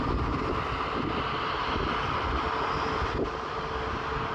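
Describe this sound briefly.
Jet airliner's engines running at low power while taxiing at a distance: a steady whine with a hum under it. An uneven low rumble with irregular thumps runs underneath.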